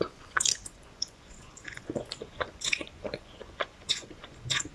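A person quietly chewing instant cup noodles, with faint, irregular wet mouth clicks and smacks.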